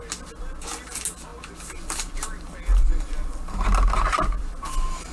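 Trading card being handled and slid into a clear plastic sleeve and top loader: light rustling and scraping of card and plastic with scattered clicks, and a few dull knocks between about three and four and a half seconds in.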